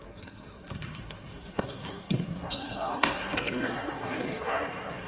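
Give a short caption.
Badminton racket strikes on a shuttlecock during a doubles rally.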